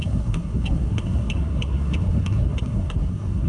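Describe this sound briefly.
A car's turn signal ticking steadily in the cabin over the low hum of the idling car.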